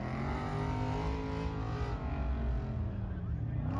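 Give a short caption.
A car doing a burnout: the engine revs hard while the tyres spin.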